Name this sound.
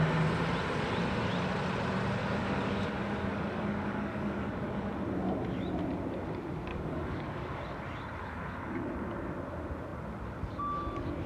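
diesel engine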